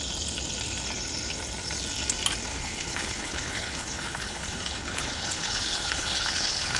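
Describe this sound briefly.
Potato fries deep-frying in hot oil in a small steel pan.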